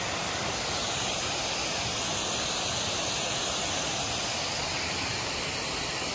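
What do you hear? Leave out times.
Waterfall: water pouring down a rock face into a shallow pool, a steady rushing with no break.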